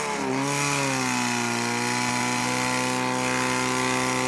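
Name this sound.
fire pump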